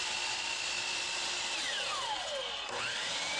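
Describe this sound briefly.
Miter saw running, taking shallow depth-limited passes to cut a notch in a wooden post.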